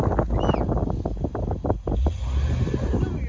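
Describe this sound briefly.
Wind buffeting the microphone, a heavy low rumble with many irregular crackles and clicks through it.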